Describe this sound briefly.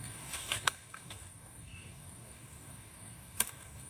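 A green papaya being twisted off its stalk by hand and set in a wicker basket: a few sharp snaps and knocks. Under them a steady high insect drone and a few short bird chirps.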